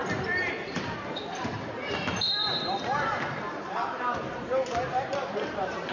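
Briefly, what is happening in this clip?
Basketball dribbled on a hardwood gym floor, with spectators' voices and shouts ringing through a large gymnasium and a few short high squeaks.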